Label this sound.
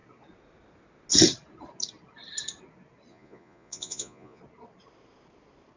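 computer clicks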